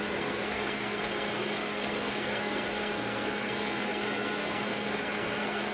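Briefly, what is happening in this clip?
Steady machine hum with an even hiss from the shrimp farm's aeration equipment.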